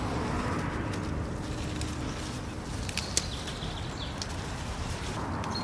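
Tomatoes being picked off the vine by hand, with a few short, sharp snaps and clicks of stems breaking and fruit being handled, over a steady outdoor background with a low rumble.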